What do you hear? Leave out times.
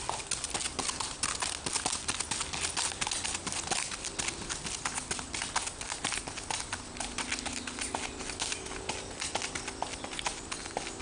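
Hooves of a Norwegian Fjord horse clip-clopping on a gravel drive under a rider: a quick, uneven patter of crunching hoof strikes that grows fainter as the horse moves away.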